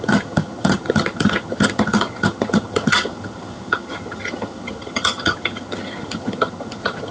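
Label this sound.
screwdriver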